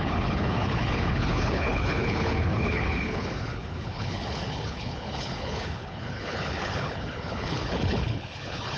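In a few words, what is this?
freight train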